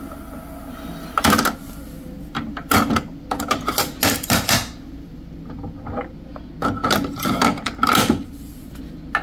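Kenwood KX-3060 cassette deck's transport mechanism: a faint whine stops with a clunk about a second in, then clusters of sharp clicks and knocks as the cassette door is ejected, a cassette is handled and loaded, and the door is snapped shut.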